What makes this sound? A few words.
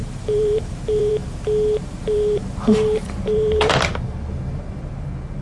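telephone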